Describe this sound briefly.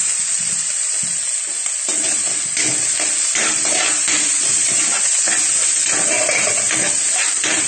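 Chopped onion and garlic sizzling in hot oil in a wok, with a spatula scraping and knocking against the pan as they are stirred.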